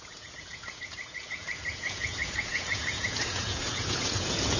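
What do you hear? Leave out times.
Forest ambience fading in: a steady rush of running water with a thin, high insect drone.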